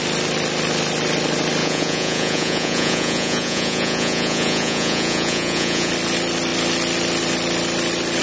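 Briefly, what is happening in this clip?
Embroidery sewing machine stitching at speed: a steady, even motor-and-needle run.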